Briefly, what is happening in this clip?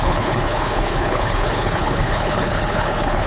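Steady drone of a single-engine light aircraft's engine and propeller heard inside the cockpit during cruise descent, with a constant low hum and a thin steady whine, no change in power.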